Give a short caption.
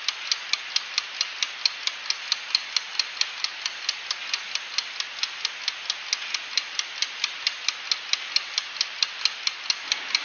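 Mechanical wind-up kitchen timer with a plastic case.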